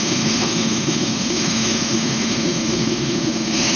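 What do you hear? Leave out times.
Steaks sizzling on hot grill grates.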